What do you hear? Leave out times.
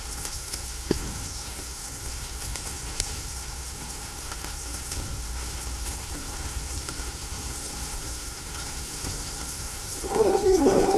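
Rain dripping through the forest canopy, with scattered sharper drops over a steady hiss.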